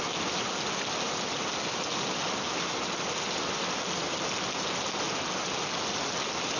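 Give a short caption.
Steady rain falling: an even hiss of many drops, with small individual drop ticks scattered through it.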